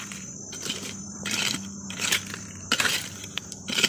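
Small metal hand rake scraping and flicking through dry, gravelly soil and leaf litter: a string of irregular scratchy strokes with grit scattering.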